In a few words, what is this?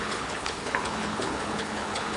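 screwdriver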